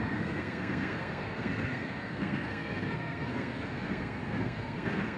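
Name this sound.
freight train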